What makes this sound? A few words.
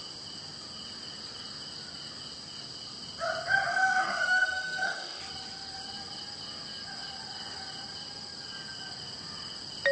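rooster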